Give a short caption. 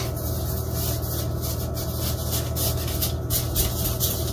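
Parchment paper rustling and scratching as hands press and shape pizza dough on it, in many short, scattered strokes over a steady low hum.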